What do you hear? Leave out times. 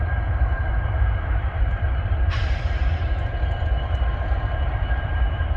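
Steady rail-yard background.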